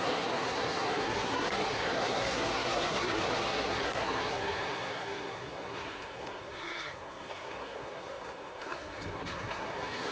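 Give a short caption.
Surf breaking on a sandy beach, a wash of noise that swells and fades in slow surges as each set of waves comes in.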